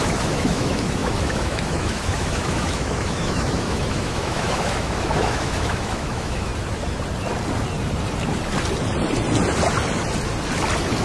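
Small sea waves lapping onto a pebble beach and washing back through the shingle, with a steady low wind rumble on the microphone.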